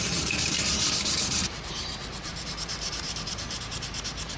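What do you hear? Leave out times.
Hand sanding of a Vespa's aluminium crankcase with 1000-grit sandpaper: quick, even rubbing strokes of fine abrasive paper on metal.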